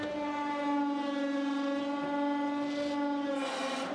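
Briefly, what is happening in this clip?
Hydraulic press running under load, a loud steady whine crushing a solid steel pétanque ball flat. The tone sags slightly in pitch a few times and is broken by a few short clicks.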